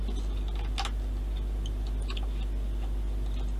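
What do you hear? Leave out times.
Fingers handling and threading rigging line on a plastic model ship's mast: faint scratches and small ticks.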